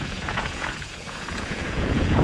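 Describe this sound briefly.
Mountain bike rolling downhill over dirt and loose rock: tyres crunching on gravel and the bike rattling and knocking over stones, with wind rumbling on the microphone.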